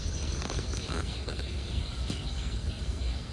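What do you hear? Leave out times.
Outdoor ambience: a steady low rumble and a thin steady high tone, with a few short bird chirps and scattered light clicks.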